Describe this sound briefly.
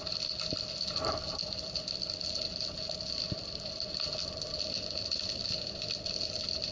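Underwater ambience picked up by a camera on a speargun.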